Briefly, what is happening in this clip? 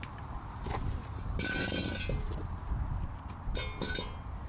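A blue bottled-gas cylinder being handled and its valve turned on: scattered clinks and clicks.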